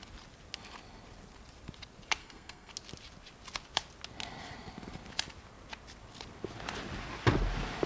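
Gloved hands twisting a bundle of wires together and wrapping it in electrical insulating tape: faint rustling and scattered light clicks, with a louder knock near the end.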